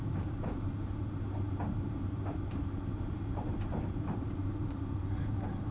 Istanbul - Berlin: Relocomotivication in Oradea, Romania
Sleeplessness witnesses the next relocomotivication. The romanian locomotive is being detached from the train. Although, this is just a guess, brought about by very indistinct vibrations going through the trains body in the very night.